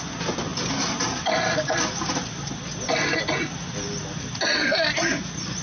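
Three short, rough vocal bursts, about a second and a half apart, over a steady low background hum.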